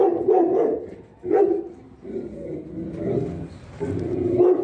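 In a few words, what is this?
dog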